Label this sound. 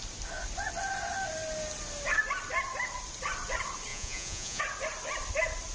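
rooster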